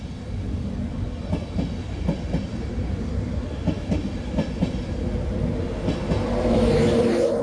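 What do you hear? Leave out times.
LNER InterCity 225 train of Mark 4 coaches rolling past, its wheels clicking over rail joints over a steady rumble.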